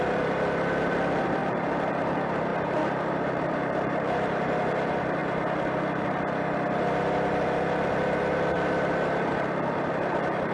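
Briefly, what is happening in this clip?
Four-stroke motorized bicycle engine running under way, steady and loud, its pitch drifting slowly up and down as the speed changes.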